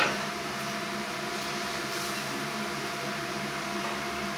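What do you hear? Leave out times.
Restaurant kitchen sound: a steady hum holding several fixed tones.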